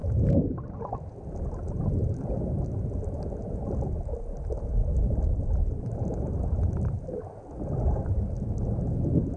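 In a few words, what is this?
underwater water noise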